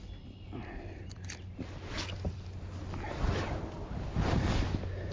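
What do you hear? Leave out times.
Spinning rod and reel being handled during casting and retrieving.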